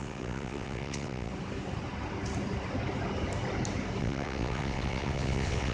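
Steady low rumble and hum of a motor vehicle's engine running, growing a little louder toward the end, with a few faint ticks.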